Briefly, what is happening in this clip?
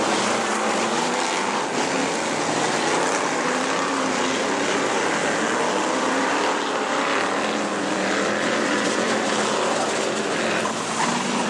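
Several supermodified race cars' engines running hard on a dirt speedway, a dense overlapping drone whose pitch keeps rising and falling as the cars lap.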